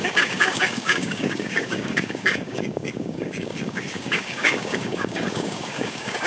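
A flock of mallards quacking, many short calls overlapping, as they crowd in to be fed bread, with a brief lull about two and a half seconds in.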